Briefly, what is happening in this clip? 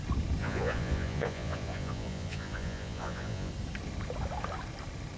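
Kayak paddling: the paddle splashing and dripping in the water with each stroke, along with a few sharp knocks.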